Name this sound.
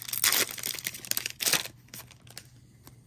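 card pack wrapper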